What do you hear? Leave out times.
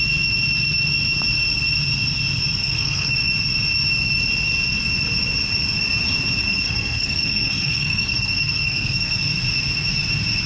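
Insects droning in the trees: one steady, unbroken high-pitched tone over a low rumble.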